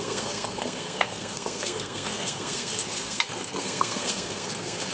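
A metal ladle stirring mutton curry in an open aluminium pressure cooker while the curry bubbles and sizzles, its cooking water being boiled off. The ladle clicks against the pot a few times.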